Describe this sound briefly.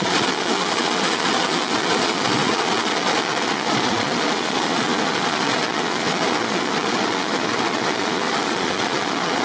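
Sea water rushing and churning along the side of a moving ship in a light swell, a steady rush, with wind on the microphone.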